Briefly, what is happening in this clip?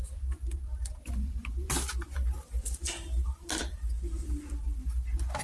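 Light clicks and taps of small parts on a 1:24 scale model truck being handled, as a gloved hand works at its wheel and suspension.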